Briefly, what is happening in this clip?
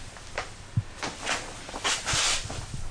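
Aerosol spray paint can spraying.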